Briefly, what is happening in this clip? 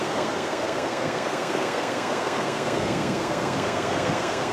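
Steady, loud rushing of severe derecho straight-line winds driving through trees and across open ground, carrying blowing rain.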